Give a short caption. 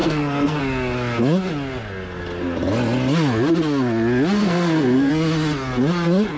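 Kawasaki KX125 single-cylinder two-stroke motocross engine run hard, pitch climbing and dropping as the throttle is rolled off and pinned again.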